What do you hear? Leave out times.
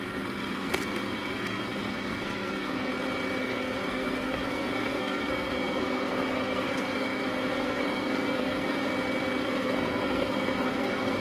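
WEISAN RC210E mini lathe running at a steady speed with an even whine.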